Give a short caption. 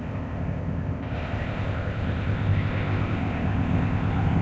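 Farm tractor's diesel engine running steadily under load as it pulls a tillage implement.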